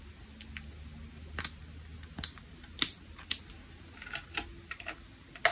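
Slime being squished and pulled by hand, giving faint, irregular little clicks and pops, the loudest about halfway through and again near the end.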